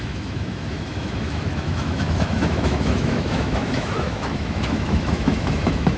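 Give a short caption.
Freight cars rolling past close by.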